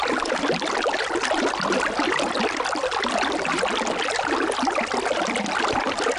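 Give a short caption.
Gentle lake waves lapping: a steady wash of water dotted with many small, quick splashes and trickles.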